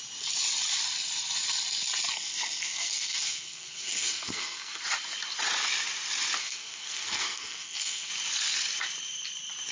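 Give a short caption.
Rustling and cracking of oil palm fronds as a long-pole harvesting sickle hacks and pulls at the crown of a tall palm, with many sharp knocks and a few heavier thuds, about three, of cut material hitting the ground. A steady high drone runs underneath.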